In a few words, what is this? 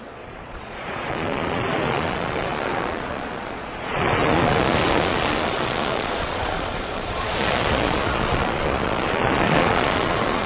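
ocean waves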